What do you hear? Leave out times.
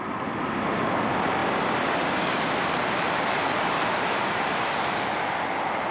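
Kyushu Shinkansen bullet train passing through the station at speed without stopping.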